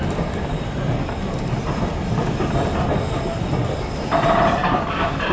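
Heritage railway passenger coach in motion, heard from inside: a steady rumble of wheels running on the rails. About three and a half seconds in, the wheels squeal for a second or so, then the rumble carries on.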